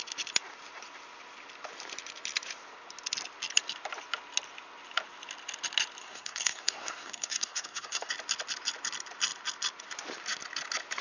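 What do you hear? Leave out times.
Hand ratchet with an 8 mm socket clicking in quick runs as the intake bolts are loosened.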